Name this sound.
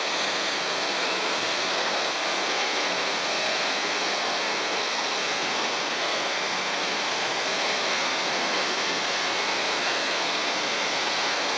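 waterfall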